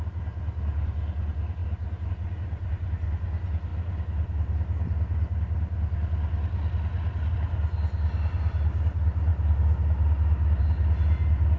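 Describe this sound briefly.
Approaching diesel locomotive: a low engine rumble that grows steadily louder as it nears.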